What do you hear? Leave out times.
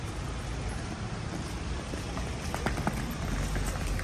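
Steady low rumble of city traffic.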